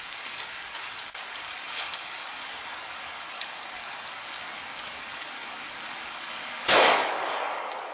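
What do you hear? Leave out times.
Steady hiss of rain.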